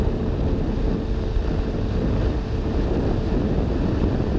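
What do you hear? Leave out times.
Suzuki GSX-S750 inline-four with an IXRACE aftermarket exhaust, running on the road under heavy wind noise on the microphone.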